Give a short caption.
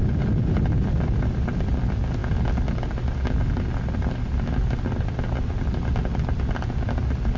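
Steady rain ambience: an even hiss over a low rumble, dotted with many small ticks and crackles.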